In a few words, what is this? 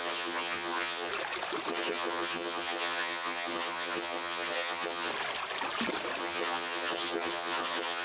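stream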